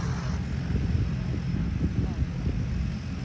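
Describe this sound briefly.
Propeller aircraft engines droning steadily overhead.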